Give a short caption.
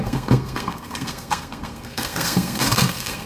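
Plastic shrink wrap on a cardboard box crinkling and rustling under the fingers as it is picked at.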